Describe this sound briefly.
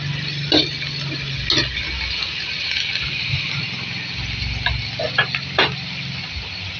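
Eggplant, green chilies and dried anchovies sizzling steadily in a hot frying pan, with about six sharp knocks of a spatula against the pan as the vegetables are stirred.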